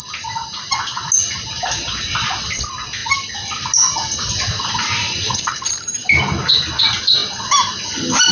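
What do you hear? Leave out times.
Asian glossy starling (cucak keling) singing continuously in full voice.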